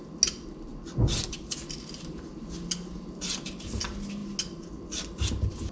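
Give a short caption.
Raw potato being peeled with a handheld vegetable peeler: a series of a dozen or so short scraping strokes of the blade along the skin.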